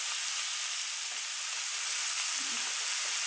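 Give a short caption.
Diced pork and chopped onion frying in oil in two frying pans: a steady sizzling hiss.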